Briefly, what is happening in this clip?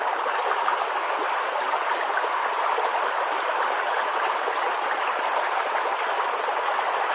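Shallow rocky stream flowing steadily over stones, an even rushing and burbling of water.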